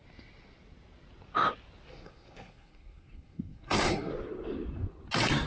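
Two shotgun shots about a second and a half apart, each a loud sudden bang with a rolling echo, fired at passing waterfowl. A shorter, sharper crack comes about one and a half seconds in.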